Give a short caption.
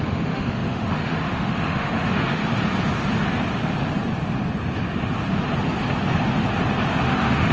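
Ocean surf.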